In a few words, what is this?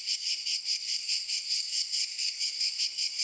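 insect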